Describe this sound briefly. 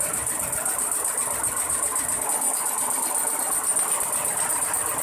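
Multi-head computerized embroidery machine stitching at speed.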